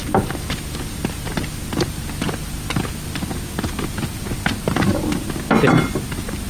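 Footsteps of two people walking on a paved courtyard: irregular clicks and taps of shoe soles, with a louder scuffing noise about five and a half seconds in, over a steady low hum.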